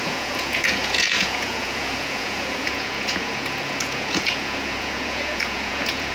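Eating by hand: fingers squishing and mixing rice and chicken on a plate, with chewing, heard as scattered small clicks and squelches, loudest in a short cluster about half a second in.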